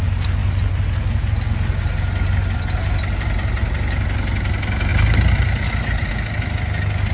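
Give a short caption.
An engine idling steadily, a low even hum that does not change.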